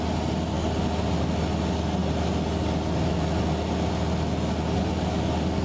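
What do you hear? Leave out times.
Cessna 172's piston engine and propeller droning steadily in cruise, heard from inside the cabin, with a constant pitch and loud wind and airframe noise.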